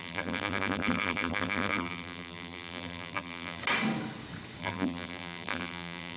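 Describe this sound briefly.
Lead scraps crackling as they melt in a metal cup under a gas torch flame.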